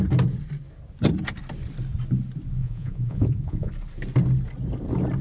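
Outboard motor running at low trolling speed under an aluminum fishing boat, a steady low hum, with a few sharp knocks on the boat about a second in and again near the end.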